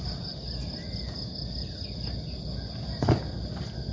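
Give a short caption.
Steady insect chorus, a continuous high buzz with two even pitches.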